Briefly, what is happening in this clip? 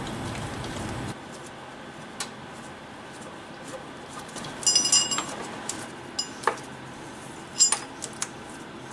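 Steel mounting bolts for a power steering pump clinking against each other and against metal as they are handled and fitted by hand.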